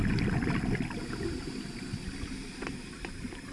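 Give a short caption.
Scuba diver breathing through a regulator, heard underwater.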